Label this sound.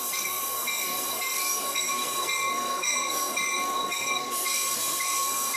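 train horn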